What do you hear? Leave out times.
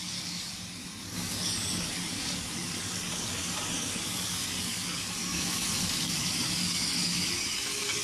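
GETRA spoon-wrapping machine running while it seals plastic spoons in film: a steady hiss over a low motor hum, with a few sharp clicks.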